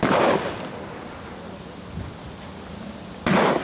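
Two shotgun shots about three seconds apart, each a sharp bang with a short echoing tail.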